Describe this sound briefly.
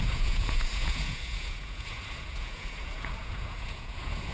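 Water rushing and splashing as a kiteboard planes through choppy sea, with wind buffeting the head-mounted camera's microphone in a steady low rumble.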